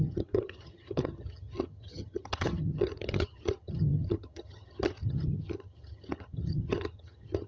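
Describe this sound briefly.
Close-miked crunching and chewing of hard, crumbly white cubes eaten by the spoonful.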